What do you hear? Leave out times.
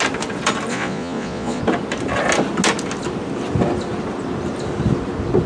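Scattered metallic clicks and knocks of hand tools and parts as a Land Rover Defender's clutch master cylinder is worked loose and lifted out.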